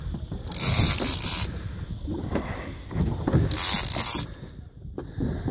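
Gold conventional big-game fishing reel worked under load while fighting a fish on a bent rod: its gears click and ratchet throughout. Two loud bursts of high, hissy noise, each about a second long, come about a second in and again near four seconds.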